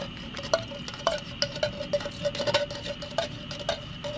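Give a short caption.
A metal spoon clinks and scrapes against a tin can and a cooking pot, many quick clicks, as thick condensed milk is spooned out of the can into a pot of glutinous-rice porridge and stirred. A steady high whine runs underneath.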